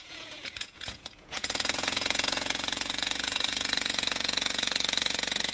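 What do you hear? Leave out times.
Corded electric demolition hammer chiselling into a concrete driveway slab.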